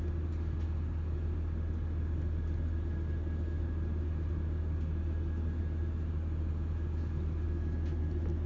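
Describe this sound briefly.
Inside a Class 170 Turbostar diesel multiple unit: the steady low drone of its underfloor diesel engine and running gear as it runs into a station.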